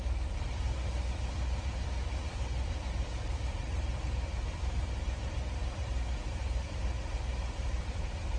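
A Chevrolet Astro van's 4.3-litre V6 idling steadily with the engine cover off, heard from inside the cab. It is being checked for misfires just after a new fuel-injector spider assembly was fitted.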